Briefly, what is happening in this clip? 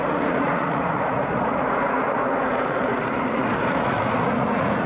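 F-16 fighter jet engines running, a loud, steady roar.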